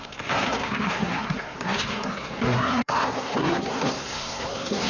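Rally car crashing off the road into roadside bushes, with breaking and crunching noise. After an abrupt cut about three seconds in, there is vehicle noise as another rally car leaves the road.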